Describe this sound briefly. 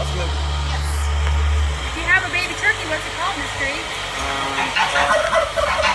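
A male turkey gobbling in short bursts.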